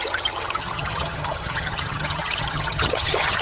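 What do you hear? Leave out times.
Shallow stream water splashing and sloshing as raw chicken feet are rubbed and turned by hand in a bamboo basket held in the current, with many small splashes in uneven surges.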